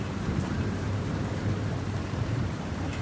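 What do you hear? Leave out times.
Steady rain falling on a lake's surface, with low thunder rumbling that swells and fades. A single sharp tick stands out late on.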